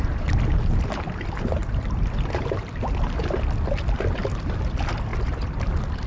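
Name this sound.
wind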